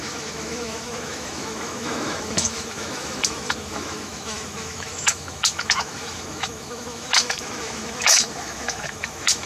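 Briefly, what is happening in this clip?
Steady high-pitched insect drone in the bush, broken by a scattered series of sharp clicks and taps.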